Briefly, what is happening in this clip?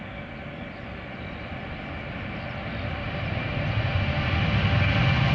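Ryanair Boeing 737-800's twin CFM56 turbofans at takeoff power.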